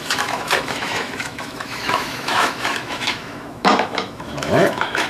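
Handling noise of black power cords and their plastic plugs being rustled and set down on the plastic lid of a Goal Zero Yeti 400 power station: scattered clicks and rubbing, with one sharp knock about four seconds in.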